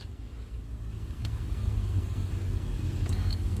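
Steady low vehicle rumble heard inside a car cabin, growing slightly louder over the few seconds, with a faint click or two.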